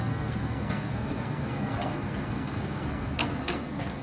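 A metal spoon clicking lightly against a ceramic soup bowl several times, two clicks close together near the end, over a steady low background rumble.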